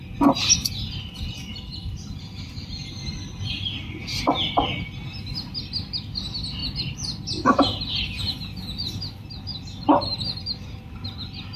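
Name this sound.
chicken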